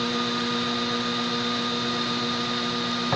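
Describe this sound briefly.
Homemade 3D printer running while printing, a steady electrical hum made of several fixed tones.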